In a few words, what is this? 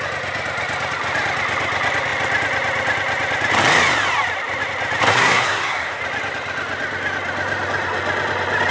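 motorcycle engine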